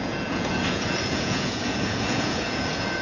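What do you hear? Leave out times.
Freight train rolling slowly through a grade crossing: a diesel locomotive and hopper cars rumble past.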